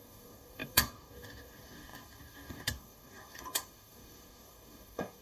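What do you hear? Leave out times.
Brass oil-lamp burner fittings and glass globe clinking as the gallery and globe are set onto the lit burner: a handful of sharp clinks.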